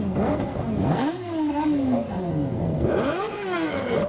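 Several motorcycle engines revving in a group, their pitch jumping up and dropping back again and again in quick throttle blips, with one longer rev about a second in that falls away slowly.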